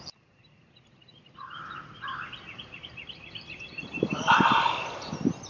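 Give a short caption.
Songbirds chirping and calling in the open.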